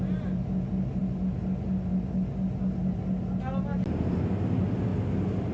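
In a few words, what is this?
bus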